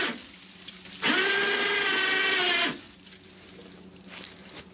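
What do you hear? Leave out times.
Chainsaw running hard while cutting through a tree trunk.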